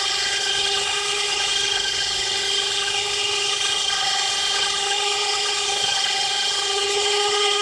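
12-volt electric winch on a pickup-truck crane running with a steady, high whine as it pays out cable, lowering a heavy stone.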